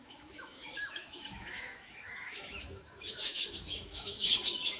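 Red avadavats (strawberry finches) chirping: thin, high calls scattered at first, then a quick run of chirps in the last two seconds, loudest about four and a half seconds in.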